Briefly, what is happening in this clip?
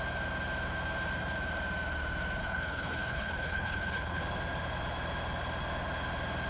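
Detroit DD13 inline-six diesel engine running steadily at idle, a deep even rumble with a steady high whine over it.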